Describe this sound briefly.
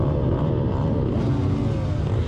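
Race car engines running on a track: a loud, continuous mix of several engines, their pitches rising and falling as they speed up and slow down.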